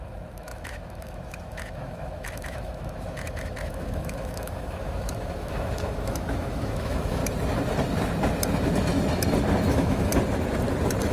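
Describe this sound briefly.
A railroad wedge snow plow pushed by a diesel locomotive comes closer along the track and passes close by, throwing snow.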